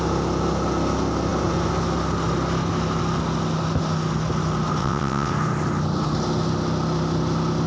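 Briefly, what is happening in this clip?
Motorcycle engine of a passenger tricycle running steadily while driving along a road, heard from inside the sidecar.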